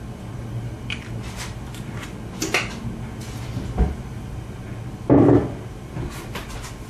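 Scattered clicks and knocks of kitchen items being handled, with one louder thump about five seconds in.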